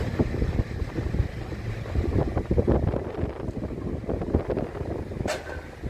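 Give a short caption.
A car driving, heard from inside through an open window: uneven low rumble of tyres, engine and wind, with scattered knocks and clicks from bumps.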